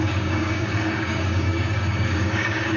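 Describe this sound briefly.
Several diesel-electric freight locomotives running together, passing slowly at close range with a steady low engine rumble.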